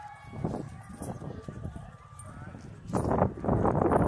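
Footsteps of a group walking on a paved path, with faint voices in the background. A louder rushing noise rises near the end.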